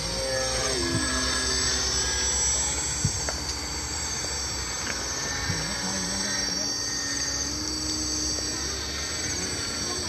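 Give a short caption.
Steady high-pitched chirring of insects, with the faint whine of a small model seaplane's motor passing overhead.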